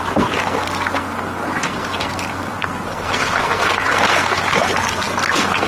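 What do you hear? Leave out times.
Canoe paddle strokes dipping and pulling through the water, with water splashing and lapping against the hull as the canoe is paddled in on choppy, breezy water.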